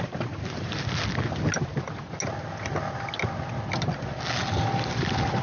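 Light clicks and taps of hand tools and small metal parts being handled on a dismantled outboard motor, over a low, even wash of wind and water. A faint steady tone comes in near the end.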